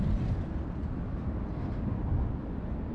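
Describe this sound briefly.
Road traffic running past close by, swelling as vehicles pass.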